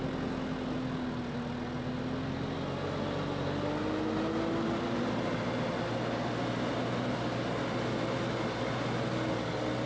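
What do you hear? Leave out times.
Case IH Maxxum CVX tractor engine running under load while pulling a five-furrow plough. Its pitch rises and falls several times as the engine speed changes, over a steady low hum.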